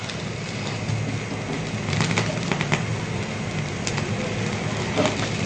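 Goat trotter being singed over an open flame: its hair crackling and spitting in scattered sharp pops over the steady rush of the fire, the pops coming more often from about halfway in.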